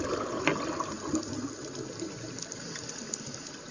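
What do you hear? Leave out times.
Water gurgling and trickling as picked up by a submerged camera, with scattered sharp clicks.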